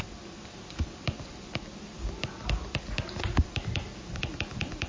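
Stylus tip tapping on a tablet's glass screen while handwriting: an irregular run of light clicks, sparse at first and coming more often from about a second in.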